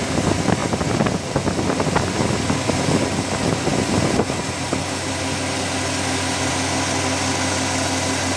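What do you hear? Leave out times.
FANUC CNC milling machine cutting a 7-series aluminium part with an end mill under flood coolant: a steady spindle hum with several held tones, over the hiss of coolant spray.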